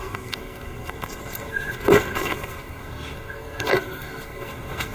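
Two sharp knocks about two seconds apart, the first the louder.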